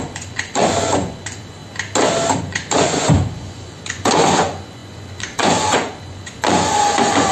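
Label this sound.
power window motor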